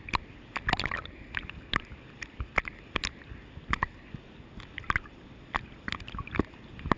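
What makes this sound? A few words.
water drops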